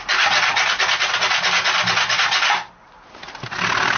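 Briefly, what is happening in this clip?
Wooden knife-handle scales, clamped to a steel blade, rubbed back and forth on a sheet of sandpaper by hand.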